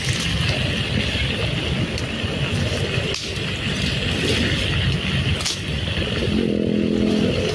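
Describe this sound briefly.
Banana fritters in batter sizzling steadily in a small pan of hot oil over a wood fire, with sharp pops and crackles scattered throughout from the burning sticks and spitting oil.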